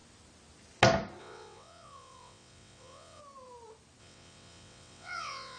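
Domestic tabby cat meowing three times at a closed door, each meow falling in pitch, the last one the loudest. About a second in there is a single sharp knock, the loudest sound, from the wooden door the cat has been reaching up against.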